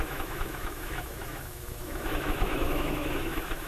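Electric sewing machine running as it stitches a zipper placket. It runs in two stretches with a brief lull a little before the middle.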